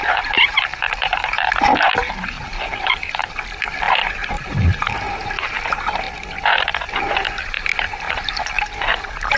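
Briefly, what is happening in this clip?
Underwater sound picked up by a camera while snorkeling: a steady watery hiss with many scattered clicks and crackles, plus a few brief low swooshes of moving water.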